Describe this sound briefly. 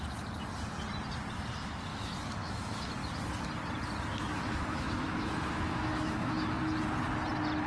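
Footsteps on grass while walking, over a low, uneven rumble on the microphone.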